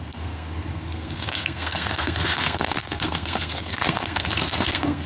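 Paper mail being handled with gloved hands: an envelope and papers rustling and crinkling. It is quieter at first, then grows into busy, irregular crinkling from about one and a half seconds in.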